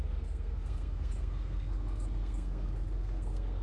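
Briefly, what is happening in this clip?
A ship's engine runs at a steady idle, a low drone with no change in pitch. Faint light taps of footsteps on the wooden deck lie over it.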